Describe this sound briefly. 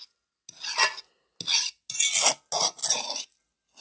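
A mixing utensil scraping and stirring through mashed potatoes in a bowl as shredded cheese is worked in.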